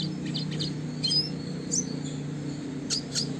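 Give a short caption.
Red siskin (Spinus cucullatus) singing: short twittering phrases, chirps and fast trills.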